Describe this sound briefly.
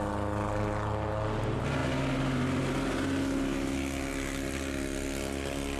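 Race car engines running hard at high revs on a hill-climb course.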